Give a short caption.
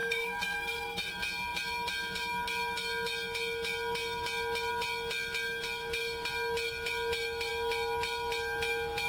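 A diesel switcher locomotive's bell ringing steadily, stroke after stroke, as the warning that the locomotive is moving. A low engine rumble runs underneath.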